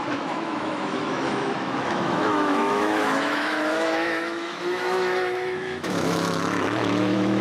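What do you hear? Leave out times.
GT race cars accelerating out of a corner, engines climbing through the gears with a string of quick upshifts, each shift dropping the pitch before it rises again. There are two such runs.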